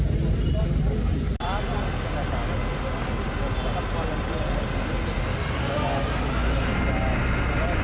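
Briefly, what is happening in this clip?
A crowd talking indistinctly over a steady low rumble.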